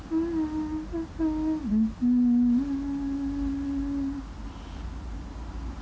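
A young woman humming a short tune with her mouth closed: a few short notes, a dip in pitch, then one long held note that stops about four seconds in.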